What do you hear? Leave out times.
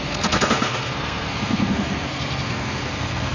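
Starch-and-egg-coated chicken pieces deep-frying in a wok full of hot oil: a steady, dense sizzle and bubbling.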